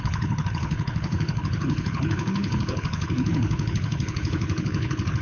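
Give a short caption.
A small engine running steadily at an even, rapid putter.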